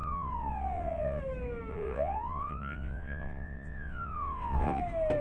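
A siren wailing in slow sweeps, falling, rising, then falling again, over road noise. Near the end comes a loud crash as cars collide.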